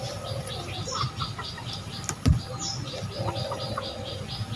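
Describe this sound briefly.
Hand-picking from a leafy shrub.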